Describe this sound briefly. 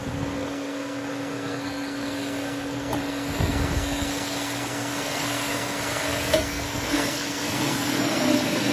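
Shop vacuum running steadily at the drilling spot, with a cordless drill boring through the fiberglass kart seat.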